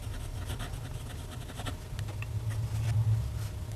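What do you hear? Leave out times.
TWSBI ECO fountain pen nib scratching faintly across Clairefontaine paper in continuous cursive handwriting, over a low steady hum.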